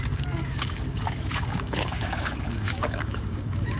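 Feet wading and squelching through shallow muddy water, with scattered small splashes, over a steady low hum.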